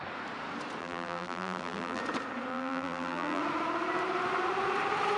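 A 72 V 12 kW electric-bike hub motor whining under hard acceleration, its whine climbing steadily in pitch as speed builds. Rushing wind noise grows louder with it.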